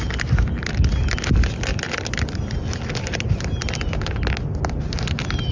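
Scattered small clicks and rustles of handling, with one louder thump about one and a half seconds in, over a steady low rumble of outdoor background.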